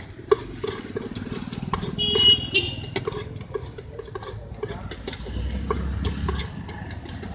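Metal clinking and clattering rapidly in a steel mixing bowl as bhel puri is stirred and tossed, over the low rumble of passing road traffic. A brief high-pitched beep sounds about one and a half seconds in.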